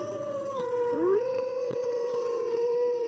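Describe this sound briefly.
Wolves howling.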